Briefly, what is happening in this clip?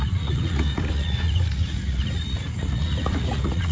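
Rustling and scattered clicks of someone moving through grass with a handheld camera, over a steady low rumble of handling noise.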